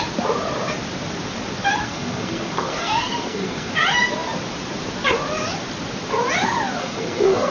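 A domestic cat meowing faintly and repeatedly, about eight short calls that rise and fall in pitch, roughly one a second.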